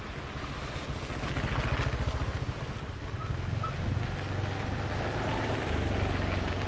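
An engine running steadily with a low hum, growing louder about two seconds in and again near six seconds in.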